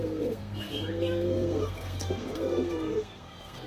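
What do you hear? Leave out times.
Pigeons cooing.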